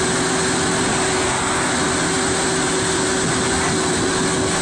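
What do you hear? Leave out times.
Vermeer Navigator horizontal directional drilling rig running steadily, its diesel engine and hydraulics making a constant mechanical drone with a steady tone running through it.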